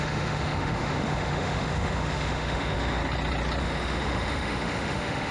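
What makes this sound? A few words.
truck engine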